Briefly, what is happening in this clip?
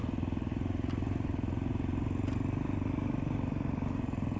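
Off-road motorcycle engine heard from the rider's own bike.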